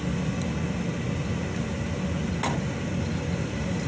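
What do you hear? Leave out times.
Butter, garlic and lemon juice simmering in a stainless fry pan over a gas burner, a steady low bubbling.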